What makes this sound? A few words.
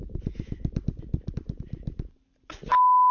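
phone tapping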